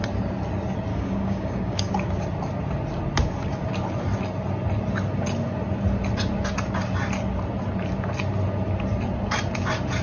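Eating takeout: a plastic fork scraping and clicking against a plastic takeout container, with chewing and small mouth sounds. A sharper click comes about three seconds in, over a steady low hum.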